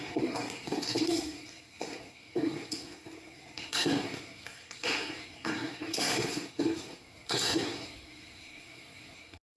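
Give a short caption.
Steel ladle scraping and clinking against the inside of a stainless steel pressure cooker while stirring ground coconut paste into a thick lentil curry: about a dozen separate scrapes and knocks at irregular intervals.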